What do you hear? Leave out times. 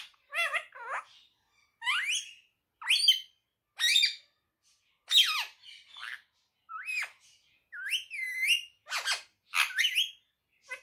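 Indian ringneck parrot calling and chattering: a long string of short squawks, whistles and sliding chirps, one after another with brief gaps, some rising or falling in pitch and a few wavering.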